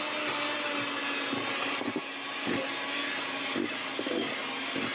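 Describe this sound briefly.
Electric hand mixer running steadily, its beaters churning thick cookie dough in a stainless steel bowl, with frequent sharp clicks and knocks as the beaters strike the bowl.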